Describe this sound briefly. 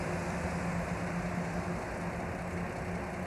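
Street traffic: a steady vehicle rumble with a faint hum, slowly fading.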